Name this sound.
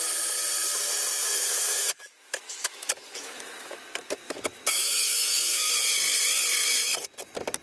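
drill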